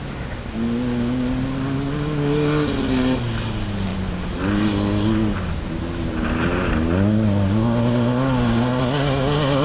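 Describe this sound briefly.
Off-road race vehicle's engine approaching at speed, the revs rising and falling over and over, growing steadily louder as it nears.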